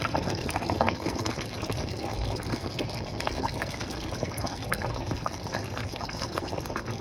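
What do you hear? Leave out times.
Thick tomato sauce with meatballs simmering in a steel pot, bubbling with a steady run of small pops.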